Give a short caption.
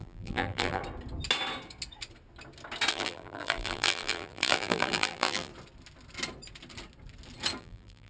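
Ratchet chain binder being cranked loose.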